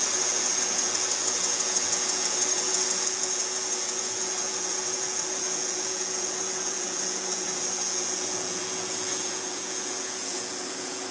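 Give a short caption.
Metal lathe running, its chuck spinning a steel plate while the cutting tool turns it, with a steady machine hum.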